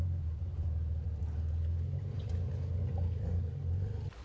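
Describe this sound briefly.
1978 Toyota Land Cruiser FJ40's engine running with a steady low rumble as the truck crawls through a rocky river ford.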